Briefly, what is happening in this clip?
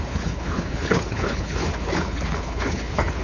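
Stone jaw crusher running with rock being broken in its jaws.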